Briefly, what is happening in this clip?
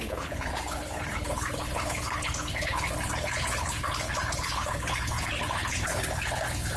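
Water running steadily into a shallow tiled fry tank, with a low steady hum underneath.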